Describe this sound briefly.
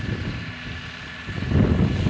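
Tractor engine running steadily at a distance.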